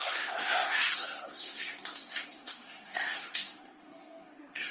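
A plastic snack packet crinkling and rustling in hands in short, irregular bursts.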